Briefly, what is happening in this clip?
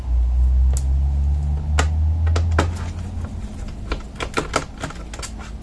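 Small screwdriver turning and clicking in the screws of a plastic laptop bottom panel as they are backed out, with scattered light clicks and taps.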